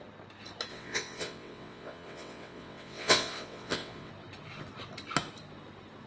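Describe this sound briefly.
A metal mesh skimmer knocking and clinking against a stainless steel pot while it presses dry spaghetti down into the water. There are several light knocks.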